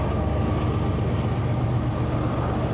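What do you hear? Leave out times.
A diesel-hauled freight train passing close.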